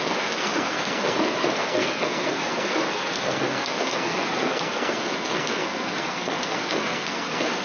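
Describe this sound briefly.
Steady rain falling.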